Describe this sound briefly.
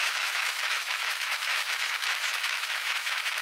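Oxy-fuel torch flame hissing with a fine, steady crackle as it heats the flux-covered crack in a bronze cymbal before silver brazing.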